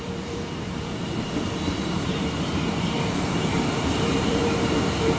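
A JR 651 series Super Hitachi limited express electric train slowing as it pulls into the station, its wheels rumbling on the rails. The sound grows steadily louder as the cars come alongside, with a steady whine over the rumble.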